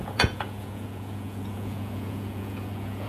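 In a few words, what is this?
glass jug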